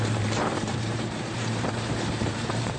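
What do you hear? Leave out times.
Snowmobile engine running steadily under way, with the rush of the track and wind noise.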